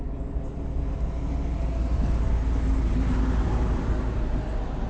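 A road vehicle passing by, its noise swelling to a peak about three seconds in and then fading.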